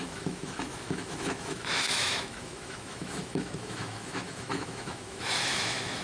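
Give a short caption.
Steel fountain-pen nib scratching and ticking across a paper tag as a line of handwriting is written.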